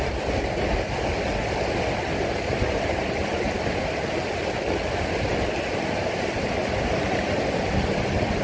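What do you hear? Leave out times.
Kubota M6040SU tractor's diesel engine idling steadily while the tractor sits stuck in mud.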